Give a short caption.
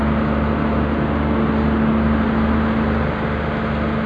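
Excavator engine running steadily.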